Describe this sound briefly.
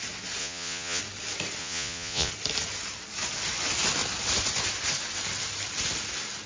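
Thin plastic bag rustling as leafy greens are handled and pulled out of it, with the leaves brushing against each other.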